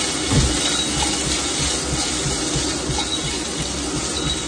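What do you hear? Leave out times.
Pieces of meat sizzling in a nonstick frying pan as the pan is tossed.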